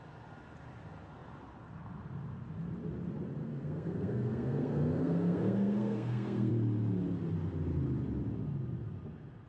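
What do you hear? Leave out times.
A motor vehicle drives past.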